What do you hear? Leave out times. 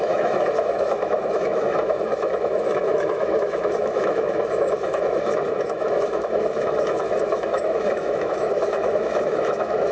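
Giant wooden playground wheel rolling on its mount as a dog runs inside it: a steady mechanical rumble and rattle, like a train on rails, with no breaks.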